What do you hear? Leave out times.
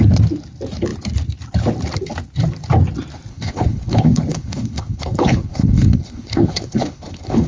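Knives scaling small snook, a quick run of rasping scraping strokes against the fish and a wooden cutting board.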